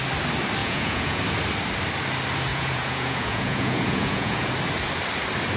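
Steady rush of water from a waterfall pouring into a lazy river, heard close to the water's surface.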